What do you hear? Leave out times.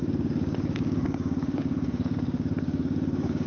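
Motorcycle engine idling steadily at a standstill, with scattered light ticks.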